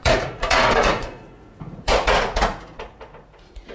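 Metal quarter sheet pans clattering as they are set down on a stack of other pans: sharp clangs with a short ring, two near the start and two more around two seconds in, then a few lighter taps. The pans are slick and slide around on each other as they are stacked.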